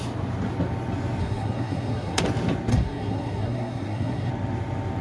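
Steady low hum with a faint steady tone above it, and two short knocks about halfway through.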